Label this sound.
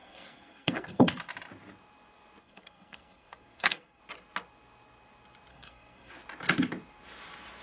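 rifle bolt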